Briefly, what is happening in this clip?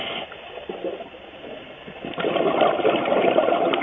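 Scuba diver's exhaled bubbles from the regulator, heard underwater through the camera.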